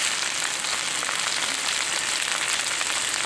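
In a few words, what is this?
frying steak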